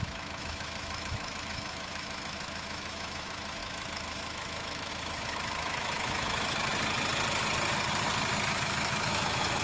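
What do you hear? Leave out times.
Subaru Forester's 2.0-litre turbo-diesel boxer engine (EE20) idling steadily with the bonnet open.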